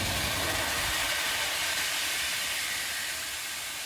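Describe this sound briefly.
GE CF34-8E turbofan on an Embraer E175, run on the ground with its cowl doors open.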